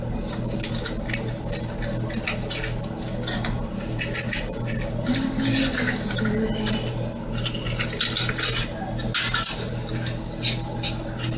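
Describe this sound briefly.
Kitchen utensils and dishes clinking and clattering in irregular clicks and knocks, with a low steady hum underneath.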